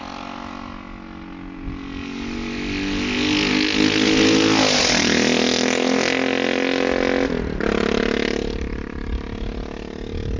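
Custom BSA Scrambler 650's big single-cylinder engine revved through its full high-level scrambler exhaust, which is extremely loud. Engine speed climbs over a few seconds, holds high, then drops back toward idle about seven and a half seconds in.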